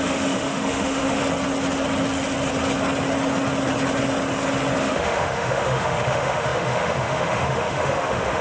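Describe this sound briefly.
New Holland CR8.80 combine harvester working through standing corn: a steady, loud mix of engine and threshing machinery, with stalks being torn and chopped by the Geringhoff 8-row corn head.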